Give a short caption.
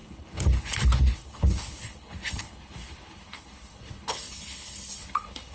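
Household cleaning sounds at a vanity: a cloth wiping the top.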